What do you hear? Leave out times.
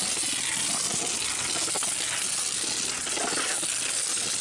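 Foam adhesive dispensing guns hissing steadily as they lay beads of roofing foam adhesive on the RV roof deck.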